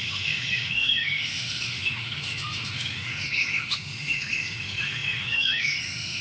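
Many birds chirping and singing at once in a dense chorus, with a single sharp click about three and a half seconds in.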